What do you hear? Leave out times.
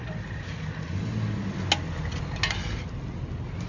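Fried noodles sizzling in a large flat steel pan as two metal spatulas stir and toss them, with scattered sharp clanks of the spatulas striking the pan.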